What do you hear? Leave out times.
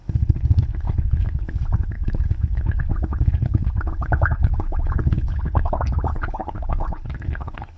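Water bubbling and gurgling, like an underwater bubble stream: a dense run of quick bubble pops and short rising blips.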